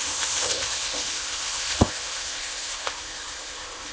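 Diced eggplant, carrot and onion sizzling in a frying pan as they are stirred with a silicone spatula, with a few light knocks of the spatula against the pan.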